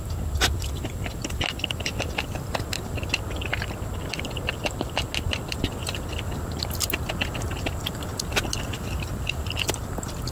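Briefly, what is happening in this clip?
Someone eating: wooden chopsticks clicking against the dishes, with quiet chewing.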